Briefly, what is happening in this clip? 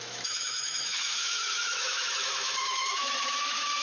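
Hole saw in a drill press cutting through 10-gauge steel plate.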